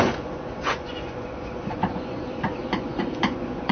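A flathead screwdriver chipping and scraping old Wetlander coating off a riveted aluminium jon boat hull: a louder scrape right at the start, then short, sharp, irregular scrapes and clicks, about one every half second. A steady faint hum runs underneath.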